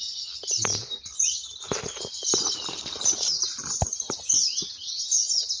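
A dense, continuous chorus of rapid, high-pitched chirps and twitters from small songbirds, with a few soft knocks and rustles near the middle.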